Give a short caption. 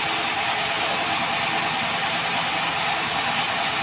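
Sawmill saw running steadily.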